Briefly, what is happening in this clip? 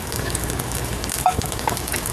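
Butter melting and sizzling faintly in a hot frying pan on a campfire, with scattered crackles and pops.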